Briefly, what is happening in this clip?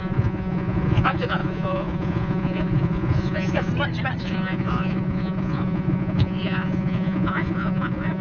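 Steady low rumble and hum of a passenger train running, heard from inside the carriage.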